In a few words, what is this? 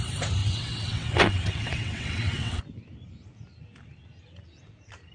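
ambient noise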